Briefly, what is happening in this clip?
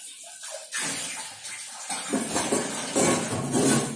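Tap water running into a kitchen sink while dishes are washed by hand, with clinks and knocks of steel pots and a glass against the sink.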